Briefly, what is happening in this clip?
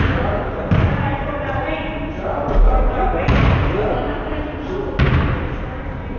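Basketball bouncing repeatedly on a hardwood gym floor.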